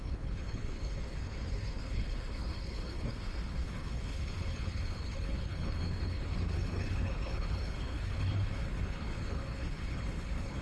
Hsinchu Railway Art Village - Train traveling through
Train traveling through, Sony PCM D50 + Soundman OKM II